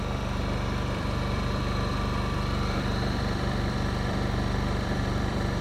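Honda EU7000iS inverter generator's single-cylinder engine running steadily at a raised speed, carrying about 3,700 VA from a 5-horsepower well pump and a 2-ton central air conditioner together.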